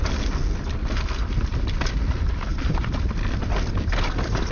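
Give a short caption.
Norco Range VLT electric mountain bike descending fast over dirt and rock: wind rumbling on the action-camera microphone, tyres crunching over the trail, and frequent knocks and rattles from the bike as it hits rocks and bumps.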